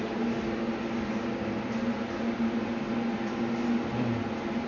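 Steady machinery hum: a constant drone with a steady hiss over it and a few faint ticks.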